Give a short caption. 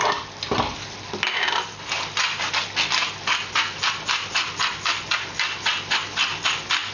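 Hand-turned salt mill grinding over a pan of minced-meat sauce.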